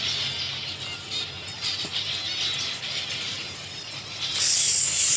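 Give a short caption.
A flock of zebra finches chirping steadily.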